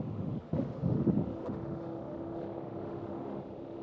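Steady vehicle engine hum with a faint background noise of air and traffic, heard from inside a car cabin.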